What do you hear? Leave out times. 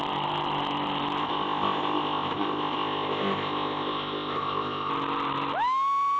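Dodge Ram pickup's engine running hard under load as it drags a weight sled, a loud, steady drone.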